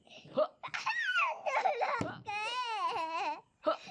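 A young boy laughing in high-pitched bursts, with a longer run of wavering laughter about two and a half seconds in.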